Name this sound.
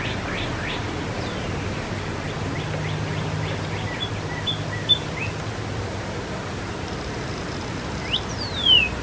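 birds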